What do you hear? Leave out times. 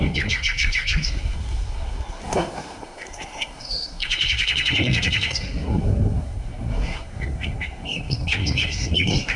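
Gusty wind buffeting the microphone on an exposed hilltop.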